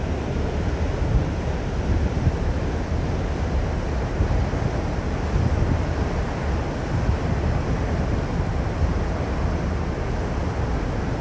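Wind buffeting the microphone in small gusts over the steady rush of the MV Bretagne ferry's wake churning behind the stern.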